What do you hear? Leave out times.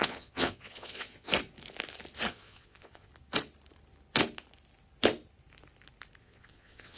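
Thick glossy slime being squeezed and stretched by hand, giving sticky crackles and sharp little pops in bursts, with short pauses between.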